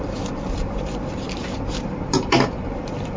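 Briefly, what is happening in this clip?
A plastic mailer bag being cut open with scissors and handled: scattered snips, crinkles and clicks.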